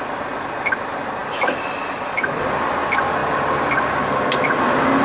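Truck's turn-signal indicator ticking in the cab, a tick-tock pair about every three-quarters of a second, over the low hum of the idling engine while the truck waits to turn.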